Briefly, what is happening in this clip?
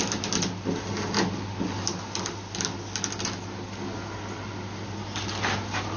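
Craft knife slicing through vinyl decal along a cabinet edge, with the cut-off strip crackling as it is pulled away: scratchy, clicky bursts in several short runs with pauses between.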